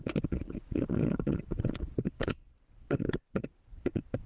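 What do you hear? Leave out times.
Homemade GoPro rig knocking and scraping against the rough walls of a narrow borehole as it travels along the shaft: irregular sharp knocks and clicks, with bursts of low rumbling.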